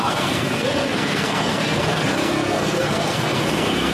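Busy street background: indistinct voices of people talking and steady traffic noise.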